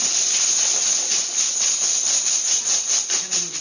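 Numbered plastic draw tokens rattling as they are shaken in a fabric bag, a continuous rattle with a rapid, even shaking rhythm.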